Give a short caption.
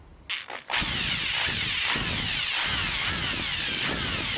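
Electric drill boring a hole into a block of karin wood clamped in a vise.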